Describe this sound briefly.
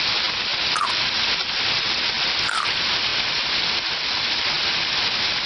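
Potato pieces frying in hot oil in a skillet.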